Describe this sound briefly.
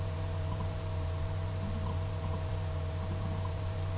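Steady electrical hum with a few faint, scattered clicks.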